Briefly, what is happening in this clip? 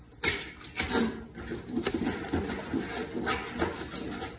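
Cardboard and glued foam being pressed and slid against a boat seat base: irregular rubbing and rustling with scattered light knocks.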